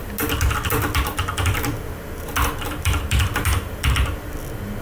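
Typing on a computer keyboard: bursts of quick keystrokes with a pause of about a second in the middle and a few more keys near the end.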